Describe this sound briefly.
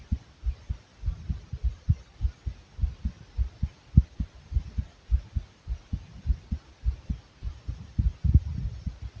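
A person's heartbeat recorded close up: a steady, even rhythm of low thumps.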